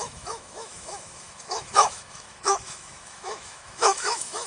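Dogs barking: a run of short separate barks at uneven spacing, some faint and some loud, the loudest about two seconds in and a quick cluster near the end.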